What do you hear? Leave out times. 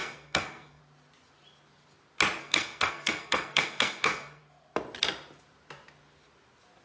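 Wood knocking on wood: a wooden piece struck repeatedly against the round wooden top of a vase stand.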